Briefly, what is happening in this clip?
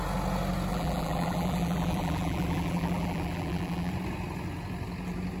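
Fortschritt ZT 323 tractor's diesel engine running steadily under load while pulling a Kverneland reversible plough.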